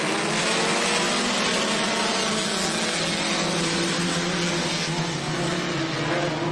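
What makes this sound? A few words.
race cars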